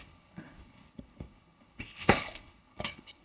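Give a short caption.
Chef's knife slicing carrot, tomato and red onion on a wooden cutting board.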